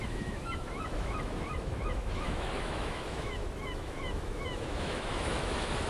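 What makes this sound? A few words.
ocean waves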